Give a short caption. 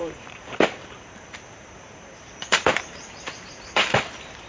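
Ripe mangoes thrown down from the tree smacking into a woven sack held up to catch them, so they don't split on the ground: several sharp hits at uneven intervals, two of them in quick succession.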